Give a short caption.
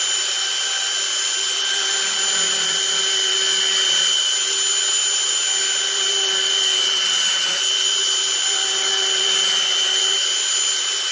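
Steady hiss with a constant whine from a small motor running, over soft irregular scraping of a craft knife cutting along the edges of carved pine.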